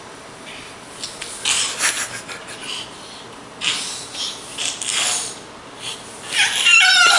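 A baby making breathy huffs and short vocal noises while crawling and rolling, then a loud, high-pitched squeal with a wavering pitch about six and a half seconds in.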